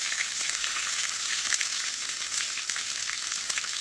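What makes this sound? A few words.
frying fish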